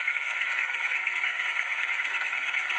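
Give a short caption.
Zimo ZS47A sound decoder in a model Class 47 diesel locomotive playing the engine sound through its bass reflex speakers, a steady drone.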